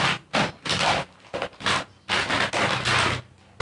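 Plastic snack packets rustling and crinkling as they are pushed aside across a tabletop, in a series of short, irregular bursts.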